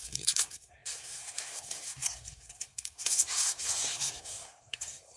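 Paper pages of a storybook being turned by hand: a run of rustling and rubbing as the page is lifted and smoothed flat, which stops near the end.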